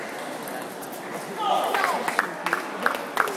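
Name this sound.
table tennis ball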